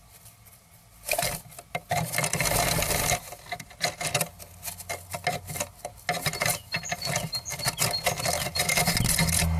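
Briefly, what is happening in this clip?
A great tit rustling and scratching in the moss of its nest inside a wooden nestbox while nest-building. The sound comes in spells of quick scratchy clicks and rustles.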